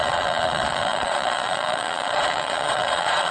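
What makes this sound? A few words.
zipline trolley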